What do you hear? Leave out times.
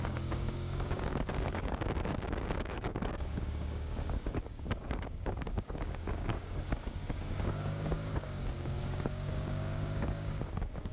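Honda X-ADV's 745 cc parallel-twin engine under way, its pitch climbing and dropping back several times as it speeds up and shifts, with heavy wind buffeting on the helmet-mounted action camera's microphone.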